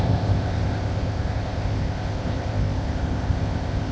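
Steady low drone of an aircraft's engine, heard from inside the cabin.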